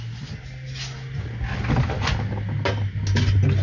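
A metal dash speaker grille being handled and fitted against a car's steel dashboard: scattered clicks and light taps, more frequent and louder in the second half, over a steady low hum.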